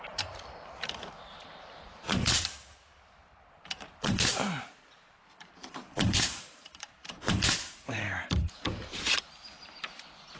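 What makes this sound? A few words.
nail gun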